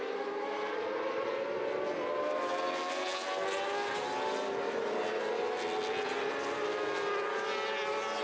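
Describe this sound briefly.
Several Moto2 racing motorcycles running close together at high revs, their engine notes overlapping and rising and falling in pitch as the riders change gear.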